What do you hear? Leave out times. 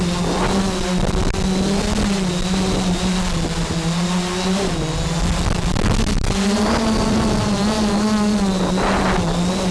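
Multirotor drone's electric motors and propellers buzzing loudly close to the microphone: a steady whine whose pitch wavers gently up and down as the motors adjust.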